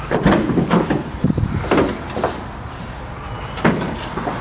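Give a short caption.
Ford Transit Connect's rear door being unlatched and swung open.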